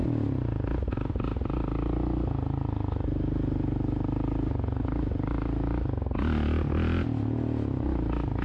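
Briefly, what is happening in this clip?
Yamaha Raptor 700R ATV's single-cylinder four-stroke engine running under way, its pitch rising and falling with the throttle.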